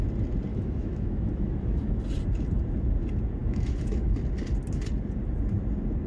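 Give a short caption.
Steady low road and engine rumble heard inside the cabin of a moving car, with a few brief faint hisses.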